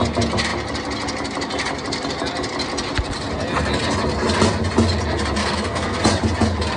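The crude oil engine of a 1916 Jelbart No. 12 tractor running steadily: a loud, low hum that swells about halfway through, with a few scattered knocks.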